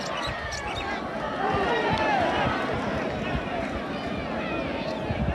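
Open-air football match sound: scattered distant shouts and calls from players and spectators, over a steady outdoor hum and occasional low thuds.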